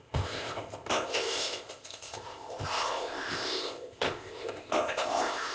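Upturned bowls being slid and shuffled across a wooden tabletop: a steady scraping rub with four sharp knocks as bowls are set down or bump the table.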